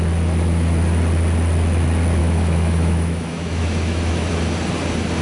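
Steady low drone of an airplane's engines heard from inside the passenger cabin, dipping briefly a little past halfway.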